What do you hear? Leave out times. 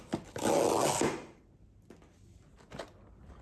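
A subscription box being torn open by hand: scattered rustling and scraping.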